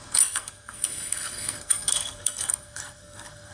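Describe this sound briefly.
Small metal clicks, taps and scrapes as a gear cutter is turned by hand on a milling machine arbor, its teeth passing a dial test indicator's stylus, over a faint steady electrical hum.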